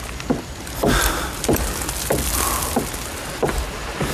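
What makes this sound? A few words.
footsteps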